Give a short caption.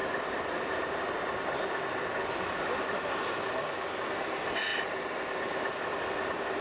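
1/14-scale RC construction models running, with electric motors and gears whining over a steady mechanical drone. The whines rise and fall as the machines move.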